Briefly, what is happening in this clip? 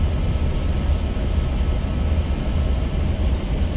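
Steady flight-deck noise of an Airbus A320 on short final approach: a strong low rumble under an even rush of airflow, with faint steady tones running through it.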